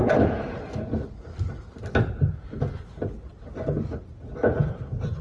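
Scattered light clicks and taps of a hand wrench and metal parts being worked on a car's steering tie rod end, at irregular intervals.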